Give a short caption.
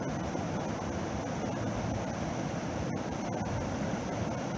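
River rapids rushing over rocks, a steady wash of white water.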